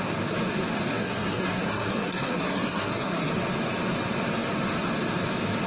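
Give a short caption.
Noodles frying in a wok over a gas burner, giving a steady, even frying noise.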